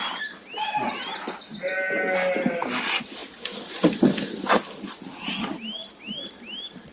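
A livestock bleat, one wavering call about two seconds in, with runs of short high chirps before and after it. A couple of sharp knocks come about four seconds in.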